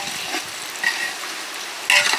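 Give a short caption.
A long metal ladle stirring wet goat intestine pieces in gravy in a large aluminium pot, the liquid sloshing and the ladle knocking sharply against the pot a dozen or so times.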